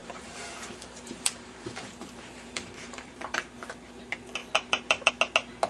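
Light clicks and taps of small objects being handled on a kitchen countertop. About two-thirds of the way through comes a quick run of about eight taps.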